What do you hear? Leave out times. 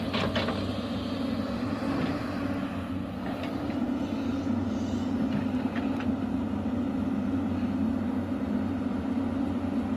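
Hyundai Robex 215L crawler excavator's diesel engine running steadily under load while it digs heavy mud, with a few sharp knocks from the working machine.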